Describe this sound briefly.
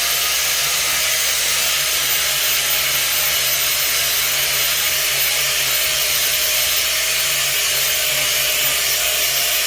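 Steady loud hiss, strongest in the upper range, with a faint wavering whine beneath it.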